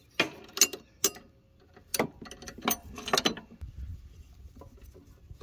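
Socket ratchet and closed-end wrench on the 15 mm bolt of a riding-mower deck idler pulley, loosening it: a run of irregular sharp metallic clicks and clinks.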